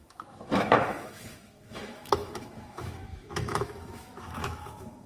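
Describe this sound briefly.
Metal engine parts being handled: the cylinder head of a motorcycle engine being set onto its cylinder, giving irregular light knocks, clinks and scrapes.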